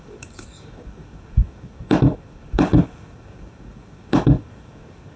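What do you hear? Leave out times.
About ten short, sharp clicks and taps at irregular intervals, typical of a computer mouse and keyboard being used.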